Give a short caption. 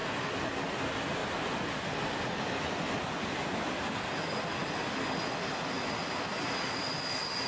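Passenger coaches of an arriving express train rolling along the platform, braking, with several high steady squeals from the wheels.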